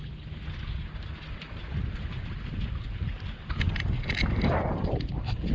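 Wind buffeting the microphone aboard a small sailboat under sail, a steady low rumble that grows louder over the last couple of seconds, with a few short knocks or splashes near the end.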